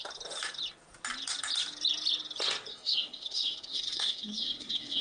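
A small bird chirping over and over in short high calls, with a few light clicks and taps from plasticine pieces and a plastic cutter handled on a table.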